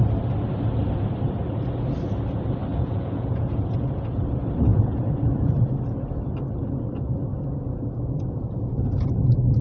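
Car cabin noise at road speed: a steady low rumble of engine and tyres on the road. The higher hiss dies away in the second half as the car slows on a freeway off-ramp.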